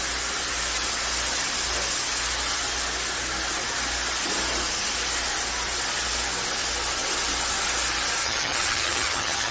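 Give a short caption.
Commercial kitchen pre-rinse spray valve blasting water onto a plastic cutting board in a stainless steel sink: a steady hiss of spray with a low hum underneath.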